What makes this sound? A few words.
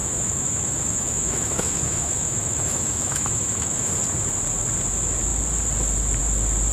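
insects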